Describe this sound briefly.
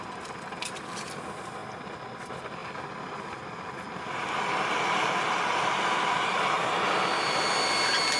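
Gas forge burner running with a steady roar while a Damascus billet heats to forge-welding temperature.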